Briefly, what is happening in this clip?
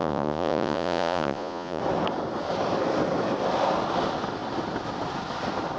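Longboard urethane wheels (Orangatang Kegels and Abec 11 Centrax) rolling fast on asphalt, mixed with wind rushing over the microphone. A few sharp clicks stand out.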